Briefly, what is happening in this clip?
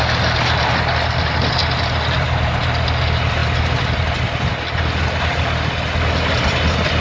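John Deere tractor's diesel engine running steadily under load while its PTO-driven rotavator churns dry, stubbly soil, with crunching and clatter from the blades.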